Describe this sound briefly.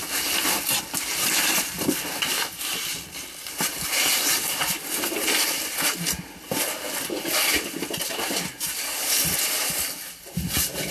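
Irregular scraping, rustling and knocking of a caver crawling through a tight rock crawlway, clothing and boots against the rock.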